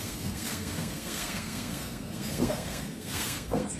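Soft rustling and handling noise from hands working at a kitchen counter, with two light knocks in the second half.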